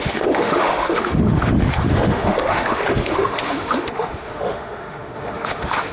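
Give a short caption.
A kayak being paddled on choppy water: irregular paddle splashes and water slapping the hull, with wind buffeting the microphone.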